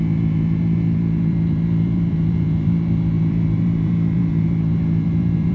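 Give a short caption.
Steady low drone of a Boeing 767-300ER's engines and airflow inside the cabin during the climb after takeoff, with a few faint steady tones above it.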